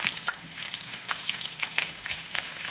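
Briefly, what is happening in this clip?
Battered chicken gizzards deep-frying in hot oil in a cast-iron cauldron lid.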